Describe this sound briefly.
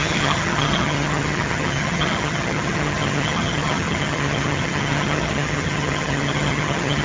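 Diesel generator engines running just after a cold start. The first runs loud and rough.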